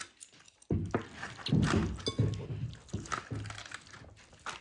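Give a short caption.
Metal forks scraping, clicking and tearing as they pull roasted ribs apart on aluminium foil, in irregular bursts.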